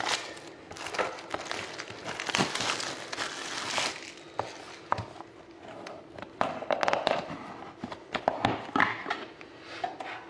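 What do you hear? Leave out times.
A sealed metal hockey-card tin being opened by hand.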